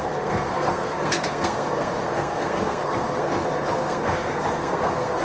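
Treadmill in use at running pace: a runner's feet strike the moving belt in a quick, steady rhythm over the continuous noise of the belt and motor.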